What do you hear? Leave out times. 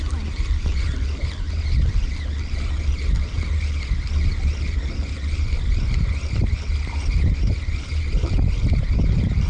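Wind buffeting the camera microphone.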